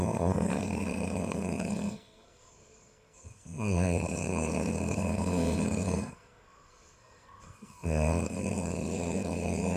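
A person snoring loudly: three long, low, rattling snores, each lasting over two seconds, with quiet breaths between them.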